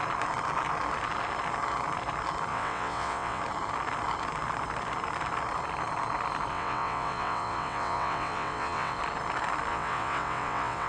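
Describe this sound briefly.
Soldering torch flame hissing steadily while heating a silver ring to flow the solder.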